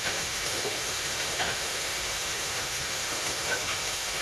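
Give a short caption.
Meat sizzling on an electric tabletop grill, a steady hiss, with a few light clicks of metal tongs against the grill plate as the pieces are turned.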